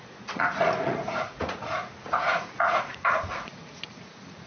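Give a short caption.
Kitchen work sounds: hands mixing a grated onion and walnut filling in a metal bowl.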